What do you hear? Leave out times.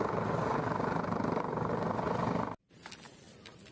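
HH-65 Dolphin rescue helicopter hovering, its rotor and turbine noise loud and steady.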